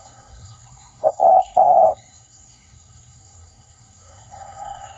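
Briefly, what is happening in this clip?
Spotted dove cooing.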